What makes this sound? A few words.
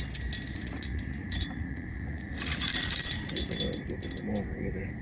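fishing reel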